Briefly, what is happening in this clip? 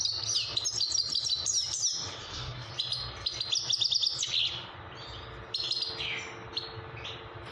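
Himalayan goldfinch singing: rapid twittering phrases of chirps and trills, in several bouts with short pauses between.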